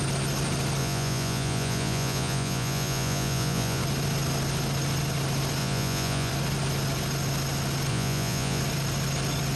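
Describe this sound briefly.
Helicopter in flight heard from inside the cabin: a steady, loud drone of engine and rotor, with a strong low hum under a constant hiss.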